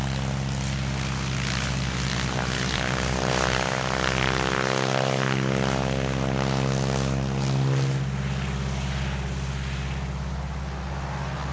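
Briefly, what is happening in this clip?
North American Harvard trainers' nine-cylinder Pratt & Whitney R-1340 Wasp radial engines running as the aircraft roll along the runway.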